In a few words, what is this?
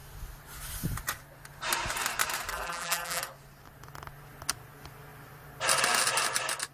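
welder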